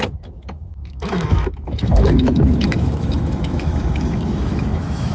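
A few small clicks and rattles, then the Toyota Sienna minivan's sliding side door opening about a second in, the loudest part. After that comes a steady rush of outdoor noise through the open door.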